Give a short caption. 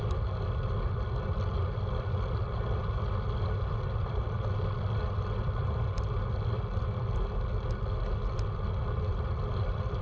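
Steady wind rumble on a handlebar-mounted GoPro's microphone while riding a road bike at speed, with the tyres rolling on asphalt underneath.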